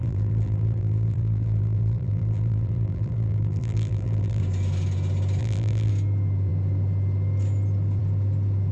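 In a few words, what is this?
tractor engine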